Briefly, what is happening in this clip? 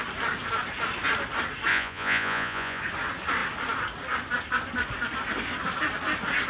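A flock of domestic laying ducks quacking, many short calls overlapping without a break.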